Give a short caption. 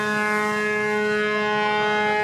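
Large passenger ship's horn held in one long, unbroken blast at a steady pitch.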